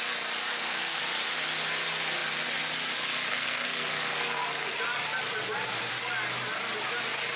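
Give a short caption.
Demolition derby car engines running and revving, their pitch stepping up and down, over the chatter of a crowd.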